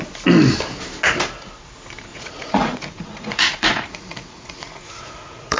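Handling noise from an air rifle and its telescopic sight being shifted about right by the microphone: a scattering of short knocks, taps and clicks at uneven intervals, with a quick pair of sharp clicks near the end.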